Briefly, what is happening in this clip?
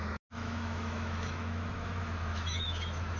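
Caterpillar 320 hydraulic excavator's diesel engine running under working load while it digs and loads a dump truck, a steady low drone that eases off and picks up again a few times.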